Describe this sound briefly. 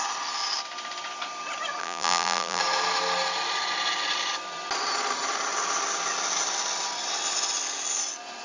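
Band saw running and cutting through a thick wooden board, the blade hissing through the wood over a steady motor hum.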